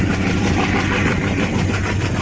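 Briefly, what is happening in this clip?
Diesel locomotive engine working hard under load at the head of a passenger train, heard from a window of a moving coach, steady and loud with a constant low hum.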